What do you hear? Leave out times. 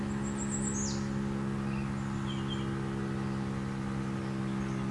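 A steady low drone made of several held pitches, never rising or falling.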